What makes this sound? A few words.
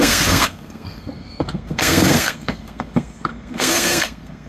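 power drill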